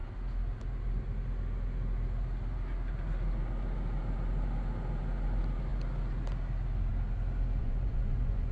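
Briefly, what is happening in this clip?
John Deere 6930 tractor's six-cylinder diesel engine running steadily as the tractor drives along, heard from inside the cab as a deep, even drone.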